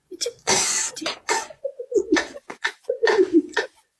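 A person laughing in several short bursts, with a noisy burst about half a second in.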